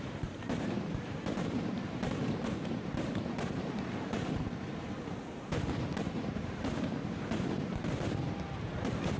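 Aerial firework shells bursting in rapid succession: nearly twenty sharp bangs with a brief lull about five seconds in, over a continuous rumble of echoing reports.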